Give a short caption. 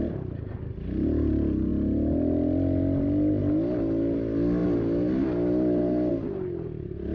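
Pit bike engine being ridden on a dirt track.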